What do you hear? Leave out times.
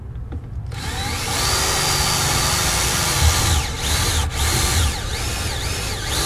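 Cordless drill/driver driving screws into a plywood deck.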